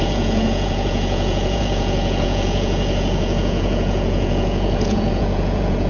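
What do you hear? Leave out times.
Woodland Mills HM130Max portable sawmill running steadily, its engine driving the band saw blade through a spruce log.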